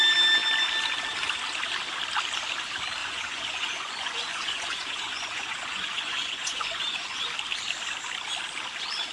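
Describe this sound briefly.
Soundtrack texture of trickling, water-like noise full of small bright drips, fading slowly out.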